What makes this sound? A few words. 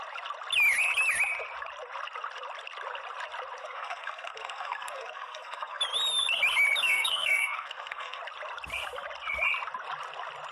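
thrush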